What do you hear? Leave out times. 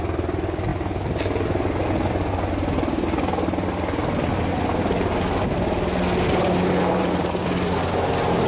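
An aircraft flying low overhead.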